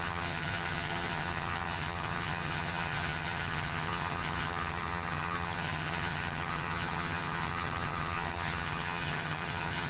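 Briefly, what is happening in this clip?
Engine of a walk-behind two-row reaper binder (model 4K-50) running steadily while the machine cuts standing wheat and ties it into sheaves.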